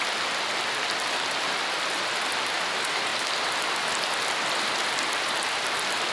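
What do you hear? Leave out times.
Steady rain falling onto puddles on a wet paved surface: an even hiss flecked with fine ticks of individual drops, unchanging in strength.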